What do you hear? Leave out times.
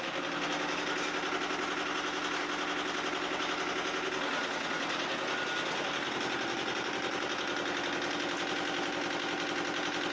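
Yanmar YM155D tractor's small two-cylinder diesel engine running with a fast, even firing rhythm while the tractor is driven on its newly replaced clutch. The engine speed shifts several times.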